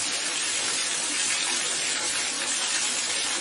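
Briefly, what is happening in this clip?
Waterfall: a steady, unbroken rush of falling water, bright and hissing, with no changes in level.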